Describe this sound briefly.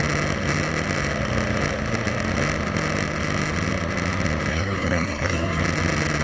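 Blade 350 QX3 quadcopter's electric motors and propellers buzzing steadily, heard from the onboard camera, the pitch drifting up and down as the throttle changes.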